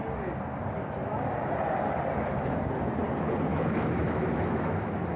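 A vehicle passing on the road, its noise swelling to a peak about three and a half seconds in and then easing, over faint voices.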